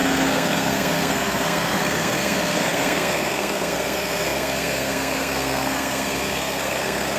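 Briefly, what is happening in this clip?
Diesel engine of a 2007 Bobcat 442 B excavator idling steadily.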